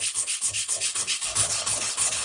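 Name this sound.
hammer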